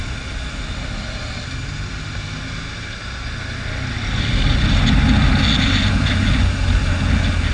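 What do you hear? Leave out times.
Motorcycle engine running with wind noise on the microphone while riding.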